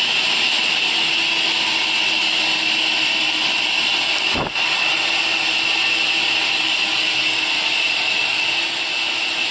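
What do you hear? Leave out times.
Horizontal band sawmill running steadily without cutting: electric motor and belt drive with a hissing whine from the blade.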